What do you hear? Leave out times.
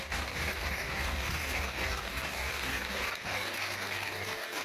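Stadium crowd applauding steadily, the dense patter of many hands clapping.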